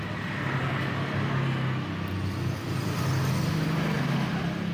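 A motor vehicle engine running with a low, wavering hum, swelling over the first second and then holding steady.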